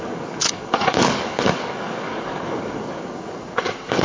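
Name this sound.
fireworks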